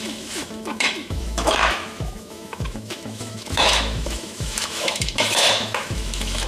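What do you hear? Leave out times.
Salad of lettuce, cucumber and pumpkin seeds being stirred and tossed in a large bowl: about a dozen irregular rustling, scraping strokes.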